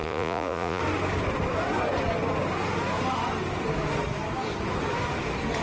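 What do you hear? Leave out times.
A motor vehicle engine running steadily, its low hum shifting in level, under background voices.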